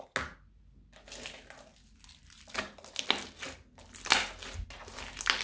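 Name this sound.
slime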